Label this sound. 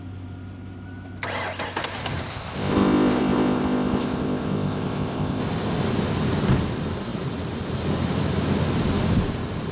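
car engine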